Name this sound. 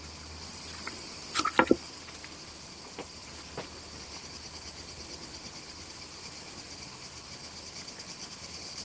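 hiss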